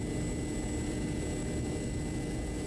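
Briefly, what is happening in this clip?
Pratt & Whitney JT8D-219 turbofan engines of an MD-88 running steadily as the jet taxis, heard from inside the cabin beside the rear-mounted engine. A constant drone with a steady high whine over it, unchanging throughout.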